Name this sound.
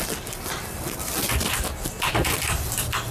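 knocks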